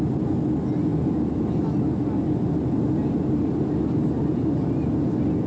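Steady cabin noise of a Boeing 737-800 in flight, heard from a seat over the wing: an even low roar of the CFM56-7B jet engines and airflow, with no change in pitch or level.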